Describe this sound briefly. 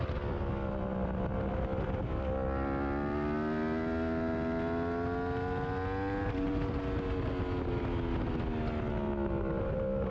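Yamaha R1 inline-four engine at full track pace.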